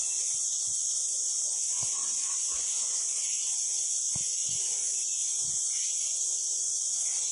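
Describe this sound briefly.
Steady, high-pitched insect chorus shrilling without a break, with a few faint clicks underneath.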